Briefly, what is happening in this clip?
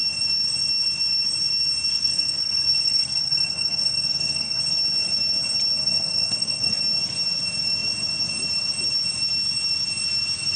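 A cicada chorus: a steady, high-pitched drone over a low rumble.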